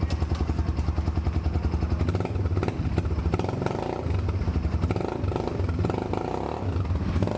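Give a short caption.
Utility ATV engine running with a steady pulsing beat.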